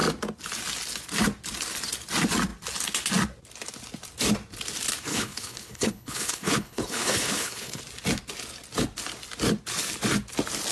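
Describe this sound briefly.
Thick, textured slime being pressed, poked and kneaded by hand, giving an irregular stream of short crackles and pops.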